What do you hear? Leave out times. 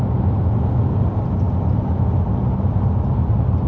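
Steady road and engine noise inside the cabin of a car driving along, a constant low rumble with no change in pitch.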